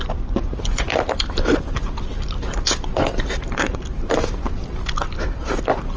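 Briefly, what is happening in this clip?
Close-up eating of boiled crayfish: biting, crunching and chewing.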